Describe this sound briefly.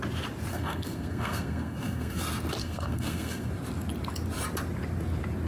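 Close-miked crinkles and clicks of a thin plastic wrapper around a soft peanut butter mochi being handled and bitten into.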